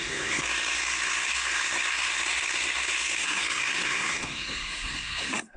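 Cordless drill running an auger wood bit into a plank, with a steady motor whine. The sound grows louder and rougher for about four seconds while the bit cuts, eases back, and cuts off suddenly near the end.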